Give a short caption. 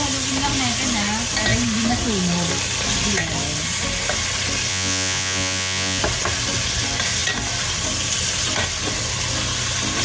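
Pork pieces sizzling steadily as they fry in their own rendered fat in a pan, stirred now and then, with scattered sharp clicks and pops from the utensil against the pan and spattering fat.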